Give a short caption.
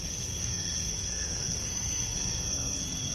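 Night-time insect chorus: a steady, high-pitched ringing drone that holds unchanged throughout, with a low rumble underneath.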